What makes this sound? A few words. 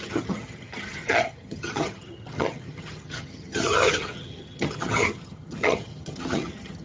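spatula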